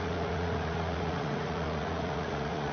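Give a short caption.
Bobcat telehandler's diesel engine running at raised revs, with a steady hum, while the hydraulic boom lifts a full concrete skip.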